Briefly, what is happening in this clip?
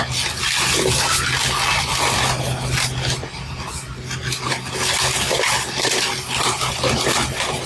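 Long latex modelling balloons squeaking and rubbing against each other as they are twisted and wrapped together, in an irregular run of short scratchy squeaks and crackles.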